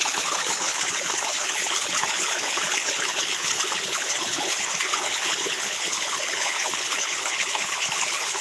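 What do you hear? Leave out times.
Water flowing steadily through a shallow farm ditch, a constant rush and trickle with a few faint ticks.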